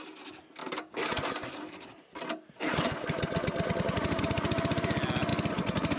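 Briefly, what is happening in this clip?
Honda 9 hp single-cylinder engine on a wood splitter being pull-started cold with the choke on: a few short bursts as the starter cord is pulled.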